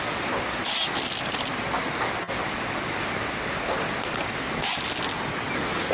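Steady hiss of rain falling, broken twice by short, loud bursts of hiss, about half a second in and about four and a half seconds in.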